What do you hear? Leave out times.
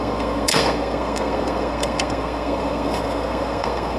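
Scattered light clicks and ticks from the plastic cabin air filter cover behind the glovebox being fitted and screwed back in by hand.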